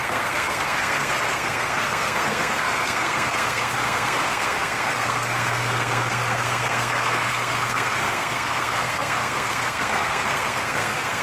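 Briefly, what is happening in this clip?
Steady rain falling in a thunderstorm, a constant hiss with scattered drop ticks.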